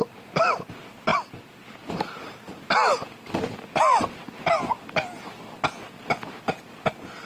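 A man coughing and clearing his throat over and over, about a dozen short coughs with a couple of longer, drawn-out ones in the middle. The coughing is put on to sound sick.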